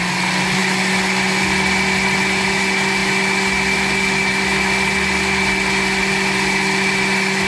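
Countertop blender motor running steadily, pureeing a liquid mix of habanero peppers, carrots and vinegar, an even hum with a thin high whine over it.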